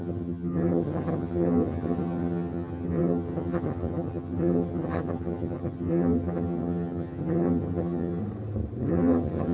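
BMW E34 540i's 4.0-litre V8 with a muffler-delete exhaust, revved in short blips from idle, about seven times, each rev rising sharply in pitch and falling back within about a second and a half. A single sharp click sounds about five seconds in.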